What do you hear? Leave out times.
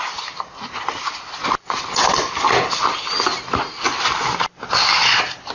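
A small cardboard box being opened by hand.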